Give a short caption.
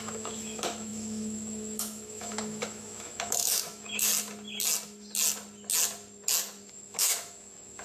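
A hand ratchet tightening the bolts of a mower engine's air cleaner base.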